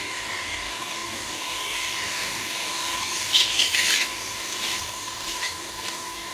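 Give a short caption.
Water from a fire hose hissing onto burning dry reeds and grass, raising steam, over the steady hum and whine of a running fire-engine pump.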